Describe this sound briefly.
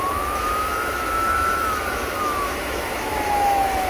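An emergency-vehicle siren wailing.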